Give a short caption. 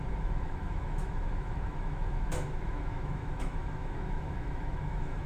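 Toshiba Elemate Celebram VF passenger elevator car travelling down one floor, heard from inside the car: a steady low rumble with a faint high hum, and a few sharp clicks.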